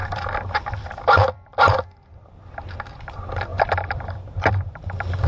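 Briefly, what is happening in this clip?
Footsteps crunching and shuffling through dry leaf litter and brush.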